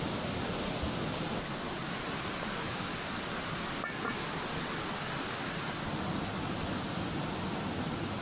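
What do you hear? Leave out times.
Rice and black beans simmering hard in liquid in a cast iron skillet on a campfire: a steady bubbling hiss.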